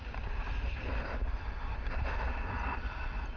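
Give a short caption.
Wind rushing over a camera microphone in flight, a steady low rumble.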